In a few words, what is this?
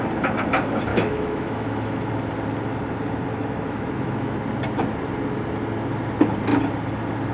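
drilling rig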